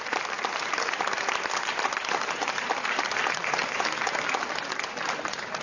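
Audience applauding: dense, steady clapping from a crowd.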